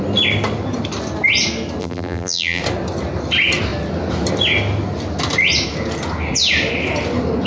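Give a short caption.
Red-crested cardinal singing.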